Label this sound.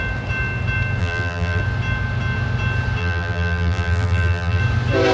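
train horn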